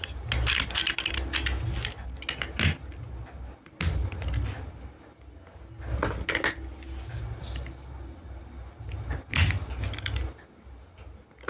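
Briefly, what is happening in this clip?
Hard plastic toy pieces being handled: a plastic ice-cream scoop and toy ice-cream balls clicking and knocking against a plastic toy ice-cream stand and its cones. The taps come irregularly, some single and some in short rattling clusters, with quiet gaps between.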